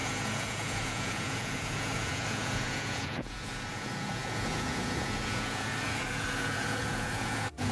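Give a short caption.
Nissan Sentra's carbureted four-cylinder engine idling steadily after its dirty carburetor was cleaned and its seized throttle valve freed.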